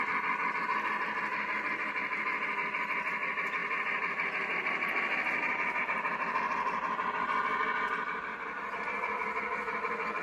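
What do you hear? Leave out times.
O gauge model train, led by a Pennsylvania S1 streamlined steam locomotive, running past on its track: a steady rolling rumble and clatter of wheels and running gear.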